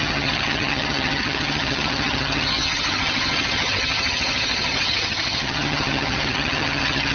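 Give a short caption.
Single-cylinder stationary diesel engine running steadily, belt-driving a sawmill's circular saw blade.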